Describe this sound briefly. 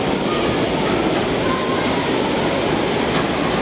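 Steady running noise of electric bumper cars driving around the rink: their motors and wheels on the floor, with no pauses or big collisions.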